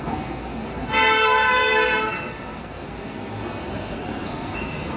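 A single vehicle horn blast lasting about a second and a half, over steady city street noise.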